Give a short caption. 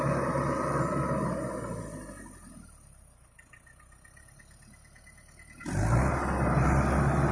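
Mahindra 605 DI tractor's diesel engine working hard as it hauls a trailer through loose soil, its note shifting several times.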